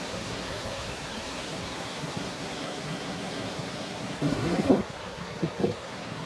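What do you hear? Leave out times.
Ocean surf washing onto a sandy beach: a steady rushing noise, with a few short low rumbles of wind on the microphone.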